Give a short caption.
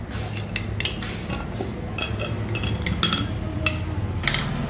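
Stainless-steel mixer jar and kitchen utensils clinking and knocking.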